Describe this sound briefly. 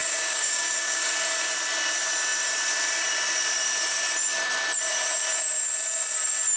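Vertical CNC router (MechaPlus Pro Vario 3020 ZK) spindle and its dust extractor starting abruptly, running with a high whine over a loud rushing noise while the spindle routes a plywood panel.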